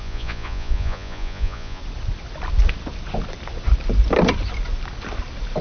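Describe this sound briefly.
Water slapping against the hull of a Nitro bass boat, with low wind rumble on the microphone and scattered light knocks and ticks.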